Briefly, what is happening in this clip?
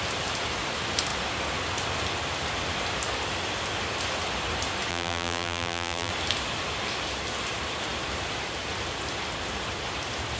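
Steady rain falling on a puddled dirt yard and leafy trees. It makes an even hiss, with a few sharp drip clicks close by.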